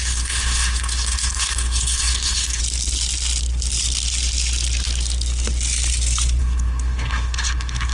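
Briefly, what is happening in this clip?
Plastic shrink-wrap being picked at and peeled off a DVD case: intermittent crinkling and tearing, with a few sharp clicks, over a steady low hum.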